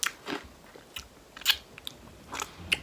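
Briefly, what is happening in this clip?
Close-up chewing and mouth smacking while eating Oreo Blizzard ice cream with Oreo cookie pieces, with a dozen or so short, sharp clicks and smacks at irregular intervals.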